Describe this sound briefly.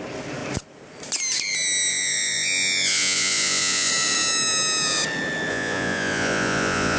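2,000-volt current from a microwave-oven transformer passing through a hollow dandelion stem.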